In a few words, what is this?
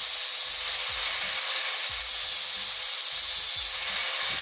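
power tool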